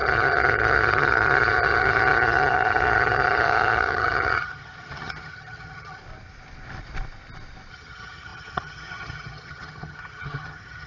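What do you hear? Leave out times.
Zeda 80 two-stroke motorized-bicycle engine idling steadily.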